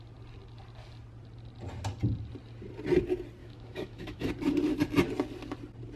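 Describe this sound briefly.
Large kitchen knife carving and scraping the inside wall of a hollowed pumpkin to thin the rind: repeated uneven scraping strokes with sharp knocks of the blade against the shell.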